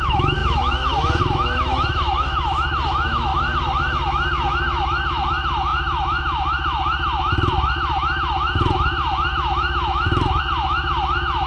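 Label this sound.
police siren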